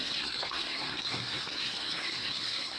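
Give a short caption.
Vegetables sizzling in a hot steel wok, with a metal spatula scraping and tapping the pan a few times.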